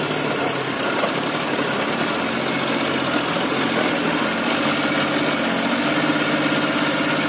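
John Deere 5045D tractor's three-cylinder diesel engine running steadily under heavy load, hauling a fully loaded earth trolley through mud, a little louder in the second half.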